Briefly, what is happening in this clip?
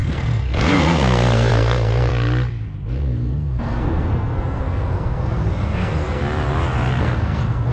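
Motocross bike engine being ridden hard, its revs rising and falling again and again with throttle and gear changes.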